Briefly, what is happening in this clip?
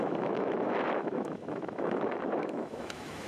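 Water splashing and lapping against rocks at the water's edge.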